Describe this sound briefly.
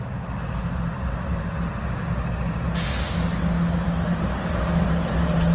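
Norfolk Southern freight train's diesel locomotives (three GE Dash 9-40CWs and an EMD SD40-2) approaching and passing close by, the engine drone and rumble of wheels on rail growing louder.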